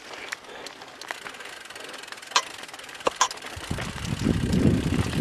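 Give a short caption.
Mountain bike rolling down a loose, rocky trail.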